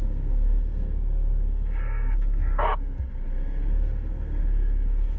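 Jeep Wrangler TJ crawling slowly over rocks, its engine and drivetrain making a steady low rumble heard from inside the cab. A brief faint clatter comes about two and a half seconds in.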